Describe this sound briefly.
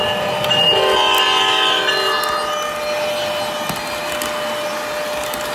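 O-gauge model electric locomotive's onboard sound system blowing its horn.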